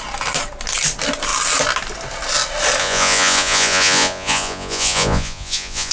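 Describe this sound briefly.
Crinkling and clicking of the protective plastic film being peeled off a newly fitted stainless steel louvered vent, with irregular sharp crackles throughout.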